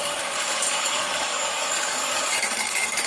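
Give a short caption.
Electric hand mixer running at speed, its twin beaters whipping egg whites and sugar into stiff peaks.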